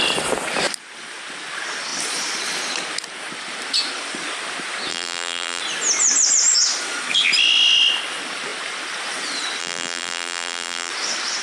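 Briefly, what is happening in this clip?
Steady rush of creek water, with a songbird singing several short, rapid trilled phrases.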